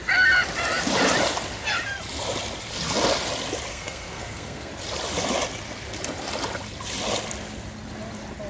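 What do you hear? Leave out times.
Trumpeter swans honking again and again, with small waves lapping on the shore underneath.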